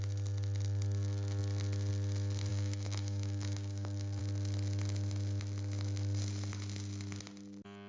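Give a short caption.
Modified microwave oven transformer with its thick secondary short-circuited through clamps: a loud, steady mains hum with crackling and sizzling from the arcing clamp contacts.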